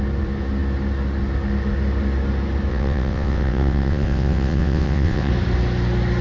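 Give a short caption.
Motorboat engine running steadily under way while towing kneeboarders, with wind and water rushing past the hull.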